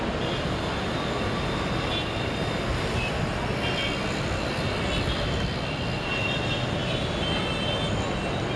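Chennai Metro train running along the track, heard from on board: a steady rumble and rush of wheels and air, with faint high tones that come and go.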